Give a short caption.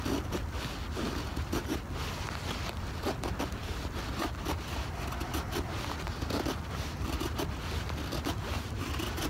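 Knife blade shaving thin curls off a stick of dry split wood to make a feather stick.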